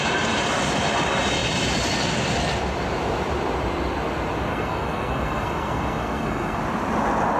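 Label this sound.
passing train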